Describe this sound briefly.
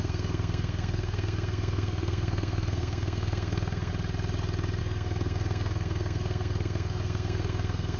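A motor on a fishing boat running steadily: a constant low drone with no change in speed.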